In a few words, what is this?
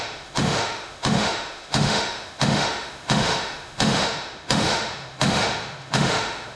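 hammer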